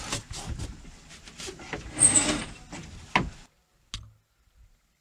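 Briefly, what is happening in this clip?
A jib being hoisted.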